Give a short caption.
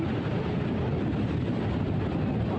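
Loud, steady wind noise rumbling on the microphone over ocean waves washing onto the shore.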